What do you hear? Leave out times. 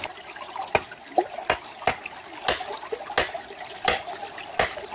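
Hatchet chopping wood.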